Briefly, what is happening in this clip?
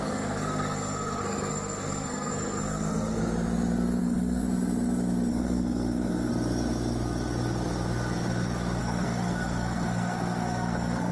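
Class 158 and Class 159 diesel multiple units pulling away.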